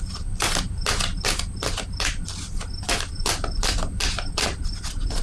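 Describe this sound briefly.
A deck of oracle cards shuffled by hand.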